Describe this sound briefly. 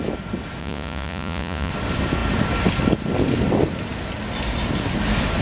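Freight cars of a Union Pacific manifest train rolling past: a steady rumble of steel wheels on rail, with repeated clicks as the wheels cross rail joints and a faint steady high tone over it.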